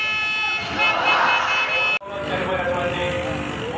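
A long steady horn note, one pitch held without change, over a haze of crowd voices. It stops dead at an abrupt cut about two seconds in, and voices carry on after it.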